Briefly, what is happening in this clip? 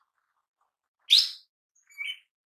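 Cucak ijo mini, a small leafbird, singing in quick bursts of varied chirps and whistles, with short gaps between phrases.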